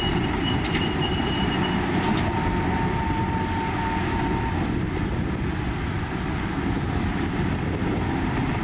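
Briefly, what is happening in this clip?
Heavy diesel construction machinery running steadily, a dense low engine drone with thin high metallic squeals and sharp clicks now and then.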